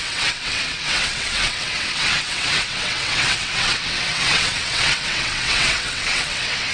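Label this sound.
spray gun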